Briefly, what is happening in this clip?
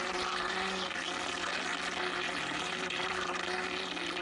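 Remote-control bait boat's electric motor humming steadily, with its propeller churning water, as it tows a small fishing net out across the lake; the sound slowly grows fainter as the boat moves away.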